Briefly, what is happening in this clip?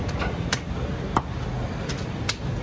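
A heavy meat cleaver chopping goat head meat on a wooden stump block.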